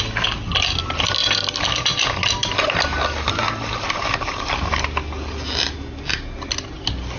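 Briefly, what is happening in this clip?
Plastic Play-Doh fry-cutter toy being spun by hand.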